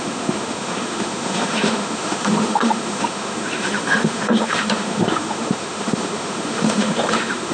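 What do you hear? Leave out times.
A quail pecking and scratching in dry hay bedding: irregular short taps and rustles of straw, with small clusters of them.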